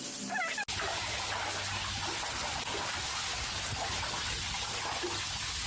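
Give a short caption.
Water splashing and sloshing as catfish are netted out of the shallow water in a drained concrete tank, water streaming off the lifted net.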